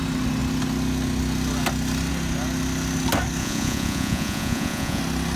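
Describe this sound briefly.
Small petrol engine of a hydraulic rescue-tool power unit running steadily, powering a hydraulic spreader set into the car's lower A-post.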